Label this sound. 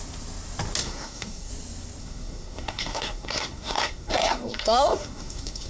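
plastic bottle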